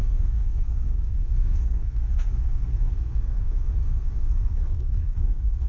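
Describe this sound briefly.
4x4 driving up a rough gravel road: a steady low rumble of engine and tyres, with wind buffeting the microphone. A faint engine hum surfaces now and then.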